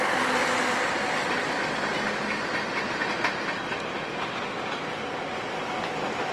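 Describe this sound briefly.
Freight cars of a BNSF mixed train rolling past, their steel wheels running on the rails in a steady noise.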